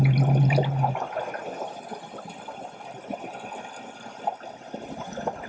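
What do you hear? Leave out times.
Underwater sound picked up by a scuba diver's camera: a steady watery rush of regulator bubbles with scattered crackling clicks.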